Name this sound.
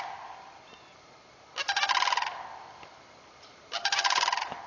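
crane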